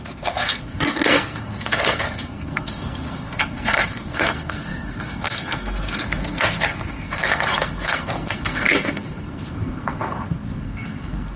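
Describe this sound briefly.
Scissors snipping and crunching through a foil blister pack.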